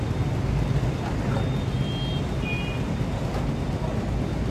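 Steady low rumble of vehicle engines and road traffic, with a few short high-pitched beeps around the middle.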